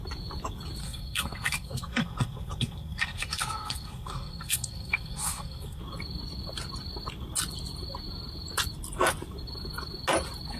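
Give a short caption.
Close-up eating sounds of a meal of rice, dal and vegetables eaten by hand: fingers mixing rice on a plate and mouthfuls chewed, with soft wet smacks and clicks.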